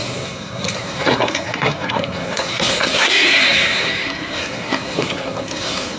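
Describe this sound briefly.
A cast and retrieve with a baitcasting rod and reel, heard over steady wind and water noise.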